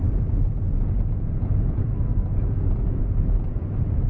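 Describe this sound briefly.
A car driving, heard from inside the cabin: a steady rumble of engine and tyre noise.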